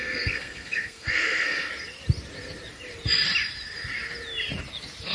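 Small birds chirping and twittering, with a few dull knocks and soft scraping as a hand digging tool works through loose soil. The sharpest knocks come about two and three seconds in.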